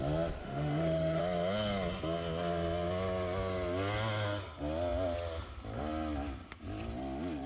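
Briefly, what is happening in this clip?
Dirt bike engine revving hard on a steep hill climb.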